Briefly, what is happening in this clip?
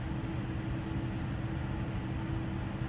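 Inside the cabin of a jet airliner taxiing slowly to the gate: a steady low drone of engines and cabin air, with a few held low tones and no change in level.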